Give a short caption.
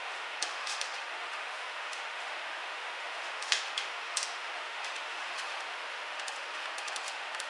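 Sharp clicks and taps of metal hand tools, a flat pry tool and a screwdriver, against a laptop's hard-drive bracket and chassis.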